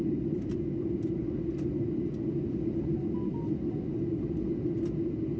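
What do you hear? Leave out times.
Steady cabin rumble of a Boeing 737-800 taxiing after landing, its CFM56-7B engines at idle, heard from inside the cabin over the wing.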